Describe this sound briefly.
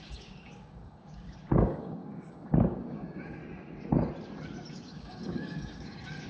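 Three gunshots.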